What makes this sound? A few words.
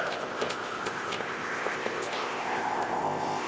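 noise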